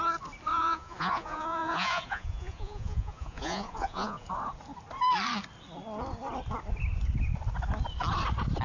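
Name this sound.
geese and chickens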